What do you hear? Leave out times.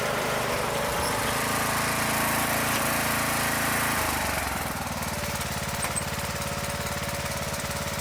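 Riding lawn mower's engine running steadily as it mows.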